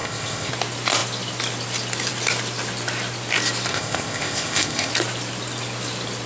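A Ballistic SG MAXX phone case's hard plastic parts and clear plastic packaging being handled, giving about five sharp clicks and taps spread over several seconds, over a steady faint low hum.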